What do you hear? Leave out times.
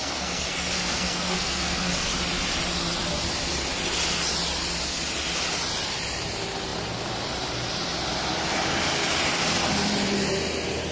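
Traffic on a rain-soaked highway in heavy rain.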